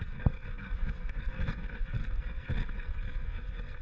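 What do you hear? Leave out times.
Steady rumbling, rustling noise from a GoPro strapped to a walking poodle's back: the camera jostling against the dog and its harness, with wind on the microphone. A few sharp clicks come through now and then.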